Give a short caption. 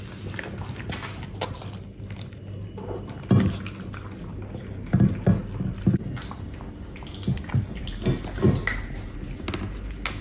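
Miniature dachshund chewing and crunching raw chicken on the bone, with wet bites and repeated crunches.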